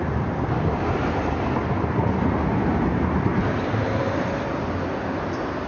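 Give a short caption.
Road traffic noise: a steady rush of passing vehicles, with engine sounds rising and falling now and then.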